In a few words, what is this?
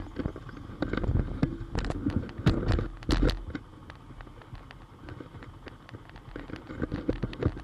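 motorcycle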